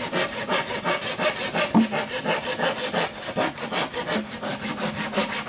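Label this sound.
hand saw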